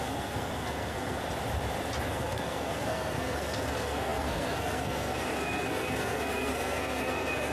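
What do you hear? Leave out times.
Train running noise heard from aboard.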